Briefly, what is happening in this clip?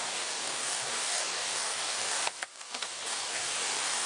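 Knife blade shaving thin curls off a wooden stick to make feather sticks, a run of scraping strokes, while raindrops pop sharply and irregularly on the tarp shelter overhead.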